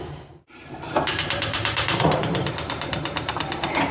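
Gas hob's spark igniter clicking rapidly, about nine clicks a second, as a burner is lit; the clicking stops shortly before the end.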